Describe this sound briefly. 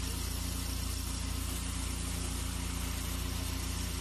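Engine-driven 350-bar high-pressure drain jetter running steadily under load, its engine's drone mixed with the hiss of a high-pressure water jet spraying out of a pipe end.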